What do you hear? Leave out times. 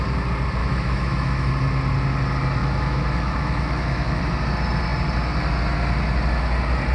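Terex Fuchs MHL 340 material handler's diesel engine running steadily.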